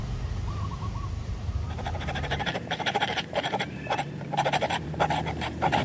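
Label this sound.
hand saw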